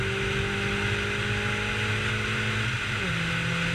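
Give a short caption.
Honda CRX race car's four-cylinder engine under hard acceleration.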